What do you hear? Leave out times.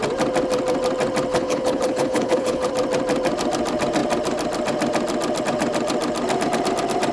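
Singer electric sewing machine stitching a zigzag stitch along a ribbon.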